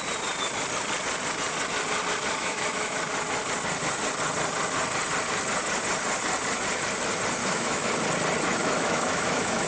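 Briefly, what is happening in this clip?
Airbus H145 helicopter approaching low and coming to a hover.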